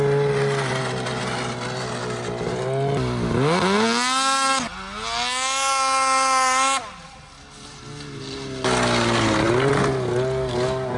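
Ski-Doo two-stroke snowmobile engines in a string of short clips: running steadily at speed, revving sharply about three and a half seconds in, with abrupt cuts between clips. Near the end a sled's engine revs up and down as it is driven up a ramp into a trailer.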